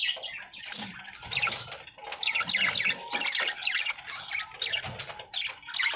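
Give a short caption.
A flock of budgerigars chirping and chattering, with many short, high calls in quick succession.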